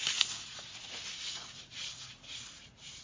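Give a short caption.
Dry floral foam, dusted with baby powder and gym chalk, being squeezed and crumbled between the fingers.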